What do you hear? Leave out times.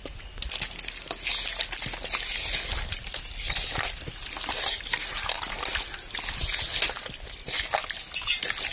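A bare hand squishing and mixing raw marinated chicken pieces with a thick ground paste of fried onions, cashews and cardamom in a metal pot.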